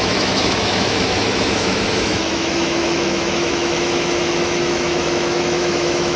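Road, wind and engine noise inside a moving vehicle's cab, loud and steady, with an engine hum that steps down in pitch about two seconds in.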